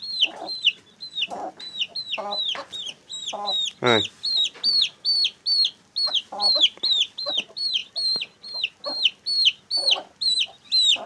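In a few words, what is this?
chick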